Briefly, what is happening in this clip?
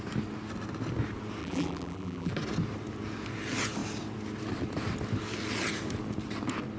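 Footsteps plowing and crunching through deep, powdery snow, with clothing swishing close to the microphone.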